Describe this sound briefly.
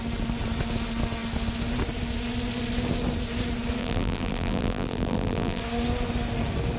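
Quadcopter drone's motors and propellers humming steadily, heard from the drone's own onboard camera, with wind buffeting the microphone.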